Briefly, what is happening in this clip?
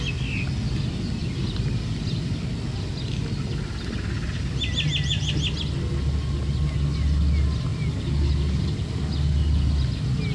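Outdoor ambience of birds chirping.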